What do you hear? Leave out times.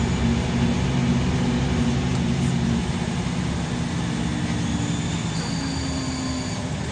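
Scania K340EB coach's diesel engine and road noise heard from inside the cabin while under way.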